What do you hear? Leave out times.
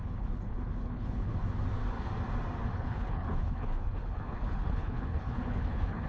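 A vehicle driving through city streets: a steady low engine and road rumble with surrounding traffic noise.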